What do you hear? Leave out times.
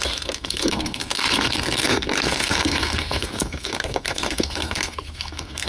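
Wrapper of a 2021 Topps Heritage baseball card pack being torn open and crinkled.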